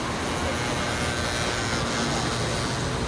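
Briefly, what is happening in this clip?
Steady outdoor city background noise: a low traffic rumble.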